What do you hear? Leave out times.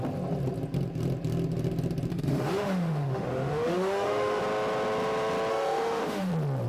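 Kawasaki ZX1000 inline-four sportbike engine breathing through a Lextek VP6 aftermarket silencer, idling and revved in several quick throttle blips.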